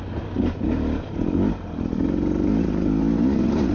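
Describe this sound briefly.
Dirt bike engine running under throttle on a trail ride, the throttle eased off and back on several times.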